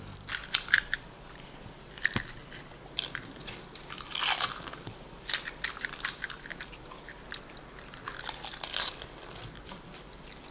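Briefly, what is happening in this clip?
Close-miked crunching and chewing of crisp fuchka (pani puri) shells being bitten and eaten, with wet mouth sounds between the sharper crunches.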